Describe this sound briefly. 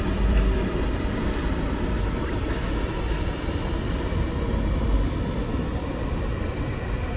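Xiaomi Robot Vacuum X20+ running with a steady mechanical whir and a few faint high whining tones as it drives up onto its docking station.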